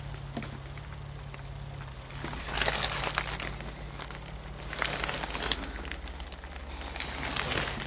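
Rustling and handling noise of someone shifting about in the cab seat and moving the camera, in three bursts about three, five and seven and a half seconds in, with a few sharp clicks, over a low steady hum.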